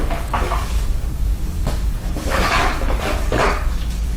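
Soft handling noises of board-game parts in a cardboard box: light scrapes and rustles, with a small click about two seconds in.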